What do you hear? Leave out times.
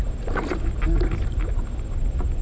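Wind rumbling on the microphone and water lapping at a kayak's hull, with scattered small knocks.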